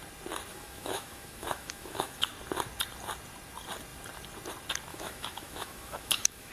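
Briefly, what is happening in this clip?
Close-miked eating.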